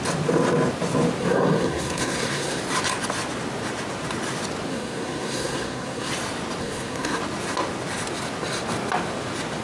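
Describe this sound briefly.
Copper tissue foil being folded and creased by hand.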